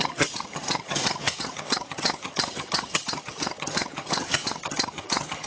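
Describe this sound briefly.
Model of Henry Ford's Kitchen Sink Engine, a small single-cylinder gasoline engine, running steadily with a fast, even train of sharp firing strokes.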